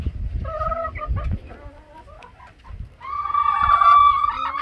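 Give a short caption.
Chickens calling and clucking.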